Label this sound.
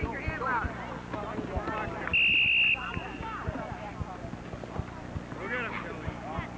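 whistle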